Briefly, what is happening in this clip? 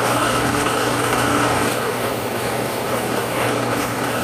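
Drill press running a cloth buffing wheel while a brass carbide lamp part is polished against it: a steady motor hum under the whir of the spinning wheel. A higher tone comes and goes as the part is worked against the wheel.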